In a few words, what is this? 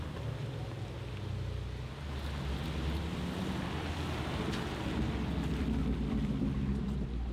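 car exhaust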